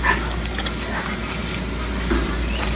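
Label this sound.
dog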